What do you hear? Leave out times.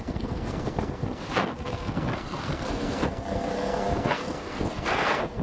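Dirt bike engine running hard at speed, its pitch climbing as it revs up through the gears and dropping at each shift. Wind buffets the microphone in several short gusts.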